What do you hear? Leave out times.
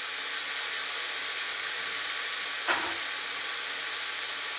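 Freshly added chopped tomatoes sizzling with a steady hiss in hot oil and masala in an aluminium pressure cooker.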